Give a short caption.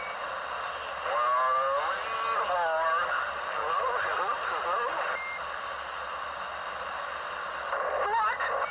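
CB radio receiver playing voices through a constant hiss of static, the voices too garbled for the words to come through.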